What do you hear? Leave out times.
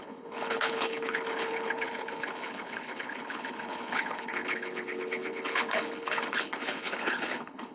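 Bench pillar drill running with a faint steady hum as an M10 tap in its chuck starts threads in the bolt holes of a welded steel riser block. Scattered sharp clicks and knocks come through the hum.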